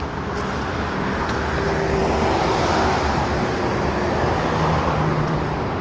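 Road traffic noise, with a car passing that grows to its loudest about two and a half seconds in and then fades.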